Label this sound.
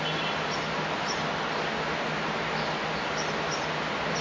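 sparrow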